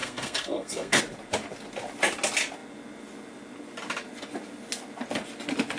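Someone rummaging through stored items to find a small part: irregular clatter and knocks of objects being handled and moved, in clusters with short pauses between.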